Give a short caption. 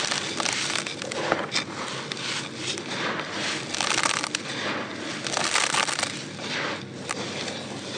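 Dry, gritty sand pieces crumbled between the fingers and poured in handfuls into a clay pot.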